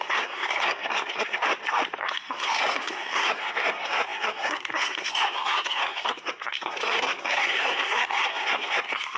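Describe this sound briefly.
Close, continuous crunching and crackling of a crunchy compressed ice roll coated in passionfruit pulp being bitten and chewed, a rapid run of brittle cracks with no pause.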